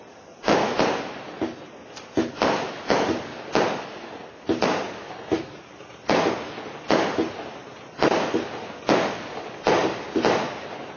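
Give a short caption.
Standard Fireworks 'Overload' multi-shot firework cake firing a long, irregular run of shots into the sky.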